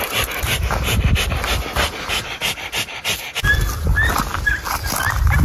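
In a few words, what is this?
dog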